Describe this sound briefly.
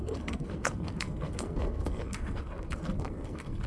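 Close-miked eating sounds of a person eating pork curry and rice by hand: wet chewing, lip smacks and bites, with a few louder bites along the way.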